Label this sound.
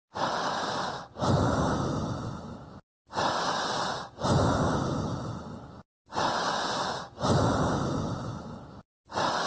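breathing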